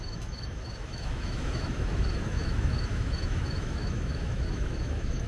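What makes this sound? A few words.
cricket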